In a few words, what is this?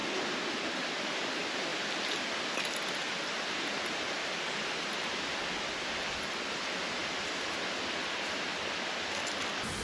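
ambient noise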